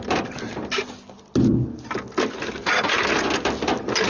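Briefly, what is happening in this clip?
Tirfor hand-operated wire-rope winch being pumped by its lever, its gripping jaws clicking and clacking with each stroke as the cable hauls a pine log.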